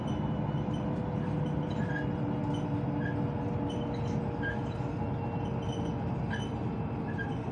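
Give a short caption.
Ride noise inside a moving articulated city bus.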